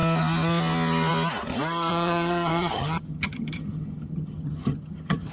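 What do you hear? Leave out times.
Cordless battery chainsaw cutting through rough-sawn plank wall boards.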